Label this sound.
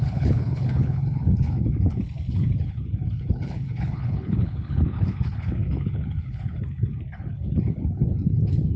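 vehicle engine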